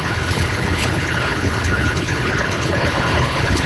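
Open safari game-drive vehicle driving slowly along a sandy bush track: a steady low engine and tyre rumble, with a few faint knocks from the body.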